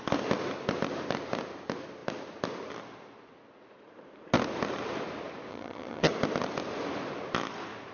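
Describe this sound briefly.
135-shot compound consumer (1.4G) fireworks cake firing.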